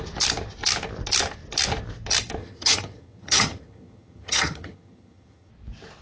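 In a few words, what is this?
ratchet wrench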